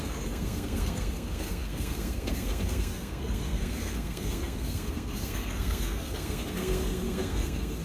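Passenger train rolling along the track: a steady low rumble of the railcar's wheels on the rails, with no distinct clacks or squeals standing out.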